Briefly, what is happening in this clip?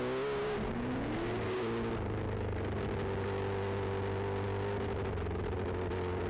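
Compact speedcar's engine running hard at racing speed, heard on board from inside the cockpit.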